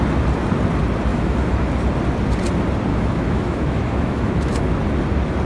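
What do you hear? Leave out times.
Steady rumbling ambience of a large indoor hall as a big formation of uniformed officers marches across artificial turf.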